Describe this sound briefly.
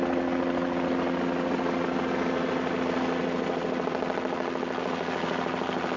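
Bell 206 helicopter approaching to land: a steady rotor and turbine drone that grows louder as it comes close, its pitch easing slightly down.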